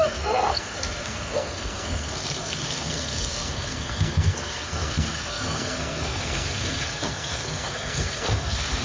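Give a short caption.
Shower spray running steadily onto a bathtub floor and the wet coats of 7-week-old Dogo Argentino puppies, an even hiss of splashing water.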